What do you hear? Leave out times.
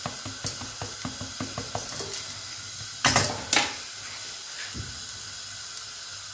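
Beaten egg and bread frying in a nonstick pan with a steady low sizzle, broken by several bursts of clattering and knocking as the pan is jostled and turned on the gas burner's grate.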